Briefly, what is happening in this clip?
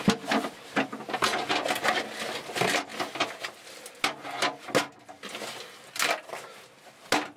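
Digging in a cramped cave passage: rock and rubble knocked, scraped and crunched loose by hand and loaded into a bucket, in irregular knocks with a few sharper strikes.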